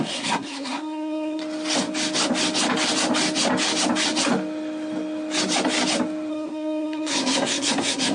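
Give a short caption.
A hatchet blade scraping and shaving a wood block clamped in a vise, in quick rasping strokes that come in several runs with short pauses.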